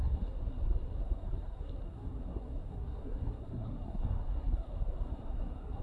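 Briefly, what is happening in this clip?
Uneven low rumble of wind buffeting an outdoor nest-cam microphone, rising and falling in gusts.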